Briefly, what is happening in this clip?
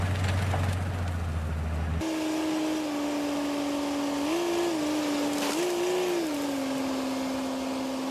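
Rail snowplow's engine running under load.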